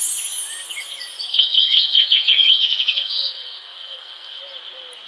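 Nature ambience of birdsong: a quick flurry of small chirps for about two seconds, starting about one and a half seconds in, over a steady high insect-like hum. A high sparkling chime fades away at the very start.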